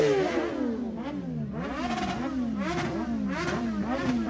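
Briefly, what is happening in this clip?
Motorcycle engine revved over and over.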